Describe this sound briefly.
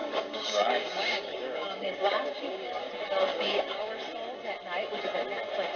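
A Sangean PR-D6 portable radio playing an AM station through its small speaker. Indistinct talk comes through thin and bassless, mixed with static hiss and faint steady interference whistles, as from a distant station received at night.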